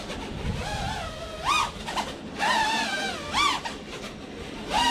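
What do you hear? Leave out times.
FPV freestyle quadcopter's motors whining, the pitch swooping up and down in quick surges as the drone hovers and darts low over the grass.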